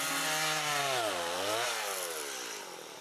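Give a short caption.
Stihl two-stroke chainsaw running, its pitch dropping as the revs fall.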